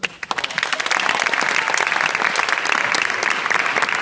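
Audience applauding in a hall: a few claps just after the start, quickly building within about a second into steady, dense clapping.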